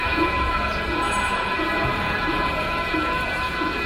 大龍峒保安宮, Taipei City - Walking in the temple
Walking in the temple, Traffic sound, sound of birds